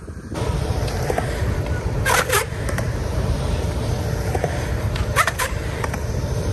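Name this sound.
skateboard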